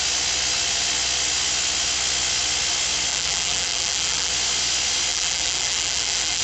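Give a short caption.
Excavator-mounted hydraulic rock drill attachment hammering steadily into granite, a loud, unbroken rattle with the excavator's engine running under it.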